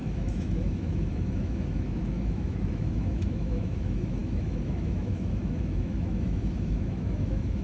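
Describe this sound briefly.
Steady low rumble of a jet airliner's engines and rushing air, heard from inside the passenger cabin on the approach to landing.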